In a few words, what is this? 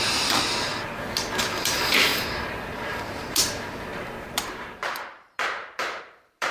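angle grinder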